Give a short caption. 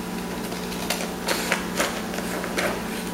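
Hand scissors cutting a sheet of paper in a series of faint, short snips at irregular intervals.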